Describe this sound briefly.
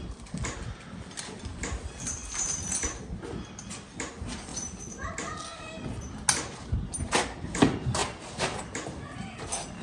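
Draft mules being harnessed: harness hardware clinking and rattling and hooves shifting on a dirt barn floor, a string of short clicks and knocks.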